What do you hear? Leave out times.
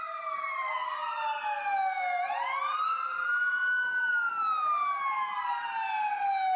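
Several fire truck sirens wailing, slow rising-and-falling sweeps that overlap.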